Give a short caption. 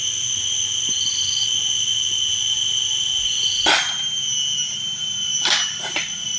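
Steady high-pitched drone of insects, with a few scattered sharp knocks and clicks.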